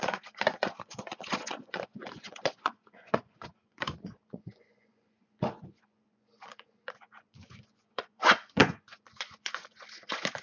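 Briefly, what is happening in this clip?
Sealed Topps Museum Collection football card boxes being unwrapped and handled: packaging crinkling and tearing, with cardboard scraping and clicking in irregular bursts as the boxes are set down and stacked.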